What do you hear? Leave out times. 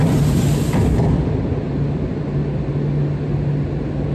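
Steady low hum of industrial machinery.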